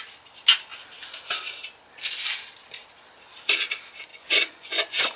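Sheet-metal drip edge being bent and worked back and forth by hand at a cut so the piece breaks off: thin metal flexing, rubbing and rattling in irregular bursts, loudest near the end.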